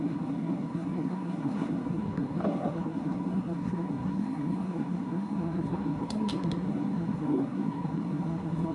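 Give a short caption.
Steady hum of kitchen ventilation with a thin constant tone, and a few light clicks of a cleaver slicing fried beef on a plastic cutting board.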